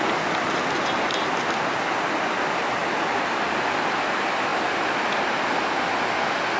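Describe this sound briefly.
A rain-swollen mountain stream in flood, its water rushing loudly and steadily over rocks.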